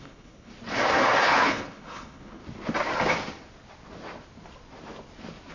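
A sewn dress being pulled and adjusted on a dress form: two bursts of fabric rustling, the louder about half a second in and lasting nearly a second, the second shorter about two and a half seconds in, with small rustles between.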